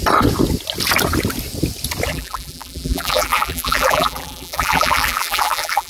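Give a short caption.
Shallow muddy water splashing and sloshing in irregular bursts.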